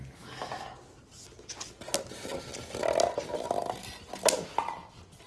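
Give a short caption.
A dog nosing and knocking disposable cups around on a hard floor while sniffing for a hidden treat. Scattered light knocks and clatters.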